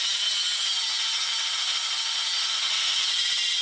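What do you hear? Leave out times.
Angle grinder with a cut-off wheel cutting through the aluminium bell housing of an old Volkswagen transmission case: a loud, steady, high-pitched grinding. A few times the wheel comes off the cut and the motor's pitch rises briefly before it bites again.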